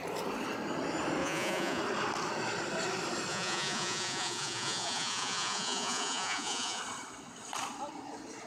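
A passing aircraft's engine noise swells and fades over several seconds. Two sharp cracks of a bat hitting a ball sound, one about two seconds in and a louder one about seven and a half seconds in.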